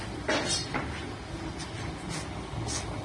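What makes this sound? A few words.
knock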